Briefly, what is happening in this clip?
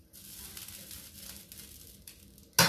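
Metal spaghetti server clinking and scraping against a stainless steel pot as spaghetti is lifted onto a plate: several sharp clinks, with a soft hiss in between.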